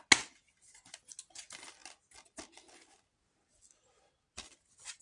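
A plastic Blu-ray case snapping open with one sharp click, followed by faint rustling and small clicks as the case and its discs are handled.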